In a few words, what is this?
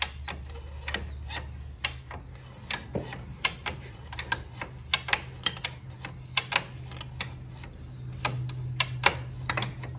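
come-along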